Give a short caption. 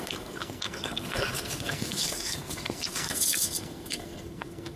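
Close-miked chewing and biting of luchi with chicken curry.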